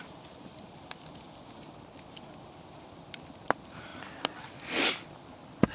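Wood campfire crackling, with scattered sharp pops. There is a short rushing noise about five seconds in, and a single low knock just before the end.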